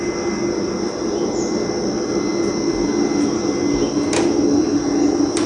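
Steady, high-pitched insect chorus of crickets or similar insects, with a low steady hum beneath it. Two sharp clicks come over it, at about four and five seconds in.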